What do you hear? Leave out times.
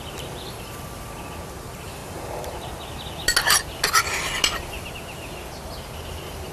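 A metal spoon clinking and scraping against a small ceramic ramekin while sauce is scooped out and spread on buns.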